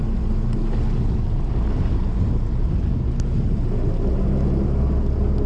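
Fishing boat's engine humming steadily under wind buffeting the microphone and rough swell washing against the hull, with a couple of faint clicks.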